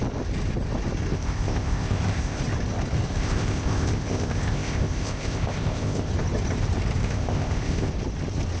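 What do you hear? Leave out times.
Steady motorcycle running noise mixed with wind rumble as riders pass on a dirt trail.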